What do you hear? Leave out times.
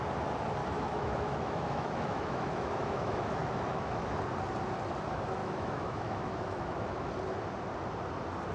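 Tram running on its track.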